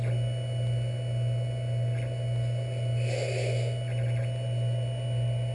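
3D printer running: a steady low hum with thin, high-pitched motor whines that cut in and out as it moves. A brief burst of noise comes about three and a half seconds in.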